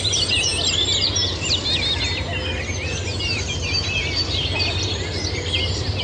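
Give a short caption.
Dense chorus of many wild birds chirping and singing at once.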